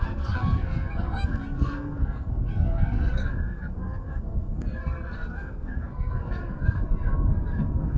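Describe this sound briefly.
A flock of waterfowl calling at the pond's edge, many short overlapping calls at once, as they gather to be fed bread. A constant low rumble runs underneath.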